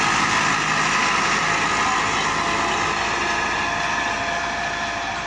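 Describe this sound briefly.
Massey Ferguson 385 tractor's diesel engine running under load as it pulls a tine cultivator through ploughed soil.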